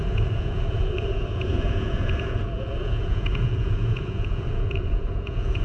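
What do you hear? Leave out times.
Strong wind buffeting the camera microphone in a steady, heavy rumble, over the scraping hiss of a rider sliding down snow.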